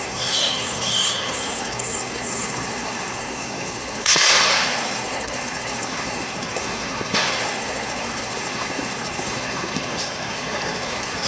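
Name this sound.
rifle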